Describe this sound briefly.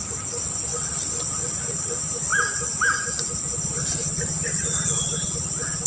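Outdoor rural ambience: insects chirring in a steady high drone, with a bird repeating short paired calls a few times.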